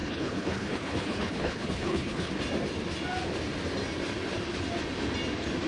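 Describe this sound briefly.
Canadian Pacific coke train's tall open-top hopper cars rolling past at steady speed, their wheels making a continuous rumble with clickety-clack over the rail joints.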